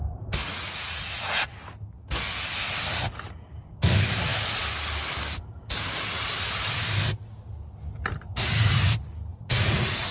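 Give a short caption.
Gravity-feed compressed-air paint spray gun laying clear coat, hissing in bursts each time the trigger is pulled.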